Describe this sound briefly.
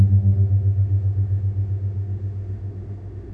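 Electric guitar through an amplifier: a low note struck just before, ringing on with a slight waver and slowly dying away.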